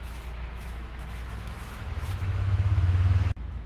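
Outdoor background rumble with a steady low hum. It grows louder about two seconds in and is cut off abruptly about three and a half seconds in, where the footage is edited.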